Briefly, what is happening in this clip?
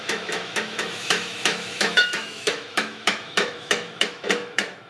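Hammer blows on a rolled sheet-metal muffler shell.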